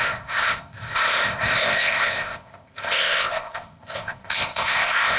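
Aluminium sliding loft ladder being pulled down: two long stretches of metal scraping and rattling, with a sharp clank about four and a half seconds in.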